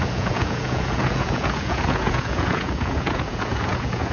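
BMW motorcycle on the move, wind buffeting the microphone in a steady rough rush over the engine's low hum, which fades out about a second in.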